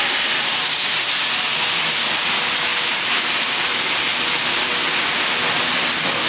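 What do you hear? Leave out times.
Dog food processing line machinery running with a steady, loud hiss and a faint hum underneath.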